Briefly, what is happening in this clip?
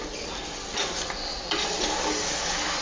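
A spoon stirring raw beef pieces into masala in an aluminium pressure cooker: faint mixing with a few sharp clicks of the spoon against the pot.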